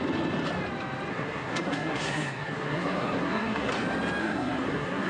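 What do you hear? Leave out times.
Peterbilt 320 garbage truck with an automated side-loader body running, its engine and hydraulics giving a steady whine.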